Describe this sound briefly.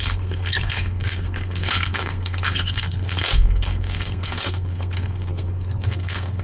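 Foil wrappers of Upper Deck hockey card packs being torn open and crinkled by gloved hands, in quick irregular crackles. There are two bouts.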